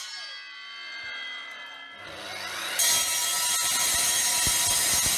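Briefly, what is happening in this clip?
Evolution multi-material mitre saw running in four loud bursts, its blade cutting into a steel front wheel hub, with the motor whine dropping briefly between cuts. A few light handling knocks come just before the first cut.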